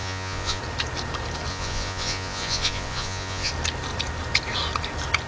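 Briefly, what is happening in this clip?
Trail camera's steady electrical hum and thin whine.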